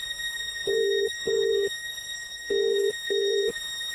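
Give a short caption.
Telephone ringback tone over a mobile phone as an outgoing call rings.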